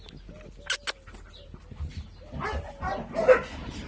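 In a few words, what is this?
dog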